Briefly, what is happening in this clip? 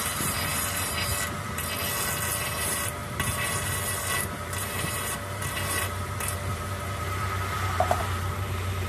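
Grinding wheel on a flexible-shaft grinder running steadily against the repaired break in a cast-iron tractor engine block, a whine over coarse metal grinding.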